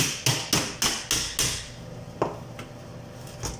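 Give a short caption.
Sharp clicks and snaps of the plastic housing of a Biosys BPM 200 pulse oximeter as its cover is pulled off.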